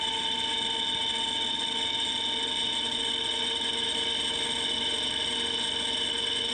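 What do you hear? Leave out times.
High-speed whine of a dry, unlubricated 3D-printed PLA straight-cut spur gear train and its electric drive motor.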